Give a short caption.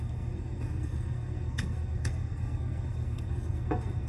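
Low, steady rumble of an approaching freight train's diesel locomotives, still far off and growing slowly louder, with a few short chirps or clicks over it.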